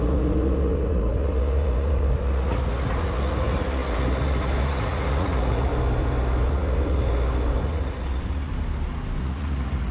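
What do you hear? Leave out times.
A car driving through city streets: engine running with road rumble, its pitch rising and falling as it speeds up and slows, with other traffic around.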